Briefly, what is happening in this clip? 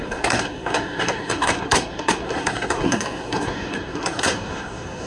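Irregular clicks and taps of an O gauge model boxcar being handled and its wheels set onto the metal three-rail track.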